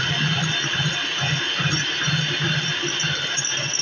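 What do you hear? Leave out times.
Electric hand mixer running steadily, its beaters whisking a creamy egg-and-sugar batter in a glass bowl as oil is poured in a little at a time.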